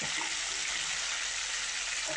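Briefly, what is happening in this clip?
Pieces of pike frying in hot oil in a stainless steel pan, sizzling steadily.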